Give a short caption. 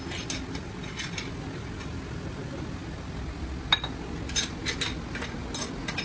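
Scattered metallic clinks and taps of wrenches and steel parts being handled while a gear hobbing machine is set up, over a steady low hum of machinery.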